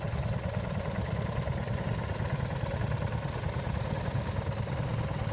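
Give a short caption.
The engine of a vintage two-wheeled walking tractor running steadily as it pulls a plough, with a low, rapid, even beat.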